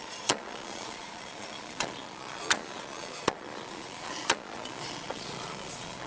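Meat cleaver chopping cooked meat on a thick wooden chopping block: five sharp strikes, irregularly spaced about a second apart, then a lighter one.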